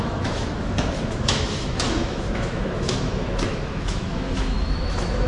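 Footsteps climbing marble stairs, about two steps a second, over a steady low background hum. A faint high steady tone comes in near the end.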